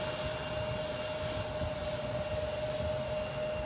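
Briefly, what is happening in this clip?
Jet airliner engines running on a rain-wet apron: a steady hum with one held tone over a constant hiss.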